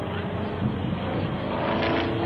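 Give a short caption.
Cap 21 aerobatic plane's piston engine and propeller droning in flight.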